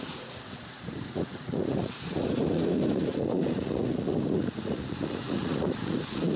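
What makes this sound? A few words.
wind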